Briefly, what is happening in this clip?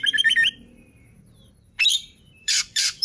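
An oriental magpie-robin singing in loud, varied phrases of quick high whistles, chirps and rapid trills, broken by short pauses.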